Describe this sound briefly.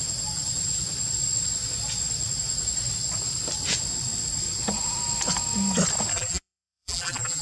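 Insects droning, a steady high-pitched whine.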